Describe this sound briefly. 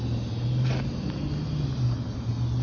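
A car engine running at a steady idle.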